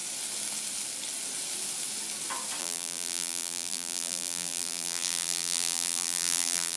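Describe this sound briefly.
Pieces of red cornetfish fillet sizzling as they pan-fry in oil in a black skillet.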